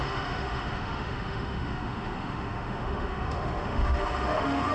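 A road vehicle's rushing noise from a film soundtrack, heard through cinema speakers as a car goes past, with a brief low thump a little past halfway.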